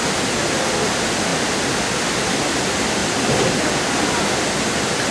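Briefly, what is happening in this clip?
Waterfall cascading over tiered rock ledges, a steady, even rush of falling water.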